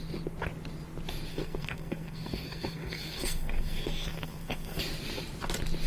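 A person chewing and crunching food close to a microphone: faint, irregular little clicks and crunches, with a breath about five and a half seconds in.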